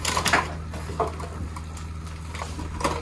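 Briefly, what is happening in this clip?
Scattered light clicks and knocks of kitchen handling at a wood-burning cook stove, as pans, utensils and a foil tray are touched, over a steady low hum.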